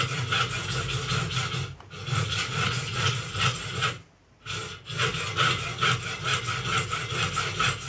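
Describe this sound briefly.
Hacksaw cutting a small brass part clamped in a bench vice, sawing it in two.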